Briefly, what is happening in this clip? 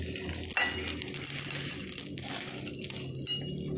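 Ceramic plate clinking: a handful of sharp knocks, each with a short ring, as food is handled over it, with softer rustling and handling noise in between.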